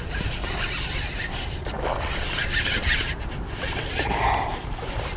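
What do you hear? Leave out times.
Baitcasting reel being cranked on a retrieve.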